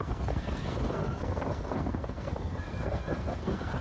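Wind buffeting the microphone of a rider on the moving Slinky Dog Dash roller coaster, over the rumble of the train running along the track.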